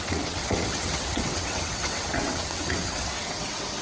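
Masala frying with a low sizzle in a pan on a gas burner while a wooden spoon stirs it, knocking against the pan about four times. The masala is nearly ready.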